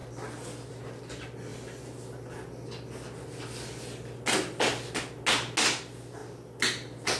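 Hand claps, about eight in all, in two quick runs in the second half: five close together, then three more after a short pause.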